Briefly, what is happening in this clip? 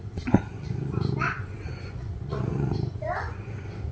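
A domestic cat purring while being stroked.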